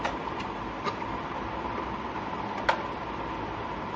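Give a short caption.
Handling of a plastic extension board and its plug: several short, sharp plastic clicks and knocks scattered over faint room noise.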